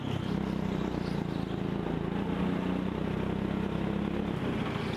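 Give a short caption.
Go-kart engine running hard, heard up close from on board the kart, its note wavering up and down with the throttle through the corners.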